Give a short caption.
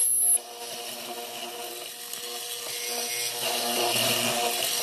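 Bench-top hollow chisel mortiser: a few knocks as the wooden beam is set in place.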